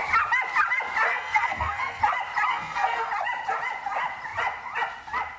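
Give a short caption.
Hunting hounds giving tongue in the woods, a rapid run of repeated, overlapping barks and yelps: the cry of scent hounds on a chase.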